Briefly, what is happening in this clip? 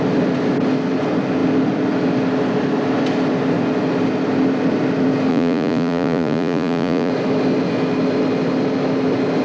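John Deere 8820 combine running steadily under load while harvesting soybeans, a constant mechanical drone with a strong low hum.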